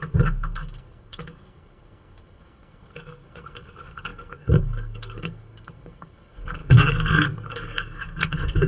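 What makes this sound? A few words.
cockatoo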